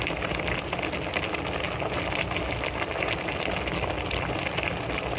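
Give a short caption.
Pan of red beans, vegetables and fried tilapia simmering in its broth: a steady bubbling with small pops.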